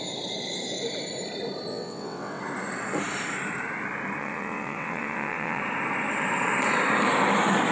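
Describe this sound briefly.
Steady road and tyre noise of a car driving through town traffic.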